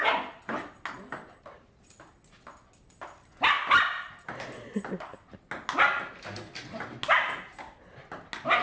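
American Eskimo dog barking in loud bursts, about five times, with ping-pong ball clicks between the barks.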